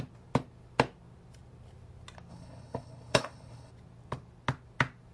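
Rubber mallet tapping on a cardboard tube to drive a new axle seal into the aluminium housing of a Tesla large drive unit. About eight sharp taps come in small groups, two of them louder than the rest.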